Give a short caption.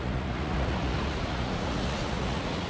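Steady rushing of a whitewater mountain creek cascading over granite boulders below, with wind buffeting the microphone.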